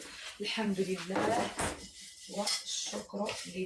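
Kitchen dishes and utensils clattering, with one sharp knock a little before halfway, under low murmured speech.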